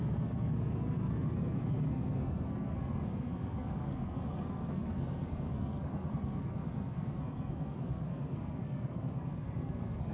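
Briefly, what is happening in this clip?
Cabin sound on board a 2009 NABI 416.15 transit bus powered by a Cummins ISL9 inline-six diesel: the engine runs with a steady low drone, with occasional clicks and rattles.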